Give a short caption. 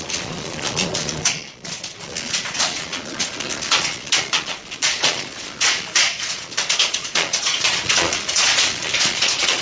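Thunderstorm at night.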